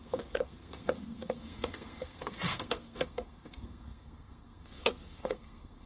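Scattered clicks and light knocks of a plastic air intake box being pressed back onto an outboard engine's intake, with louder knocks a little under three seconds in and about five seconds in.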